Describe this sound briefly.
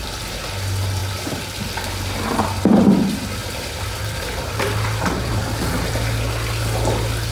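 Steady hiss of water running from a hose into a plastic bucket while lime powder is mixed into it.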